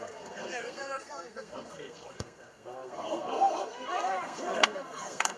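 Players shouting on an open football pitch, with a sharp thud of a football being kicked about halfway through and two more sharp knocks near the end.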